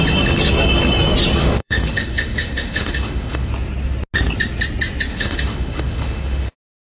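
House gecko (Hemidactylus) calling: a run of short, sharp chirps repeated about three to four times a second, cutting out shortly before the end.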